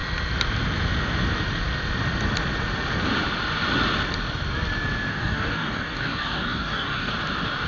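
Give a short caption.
Kawasaki Ninja 300 parallel-twin engine running under way, with wind rushing over the microphone.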